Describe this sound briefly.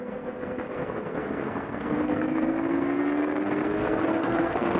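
Onboard sound of a racing motorcycle at speed: engine running at a steady pitch under heavy wind rush.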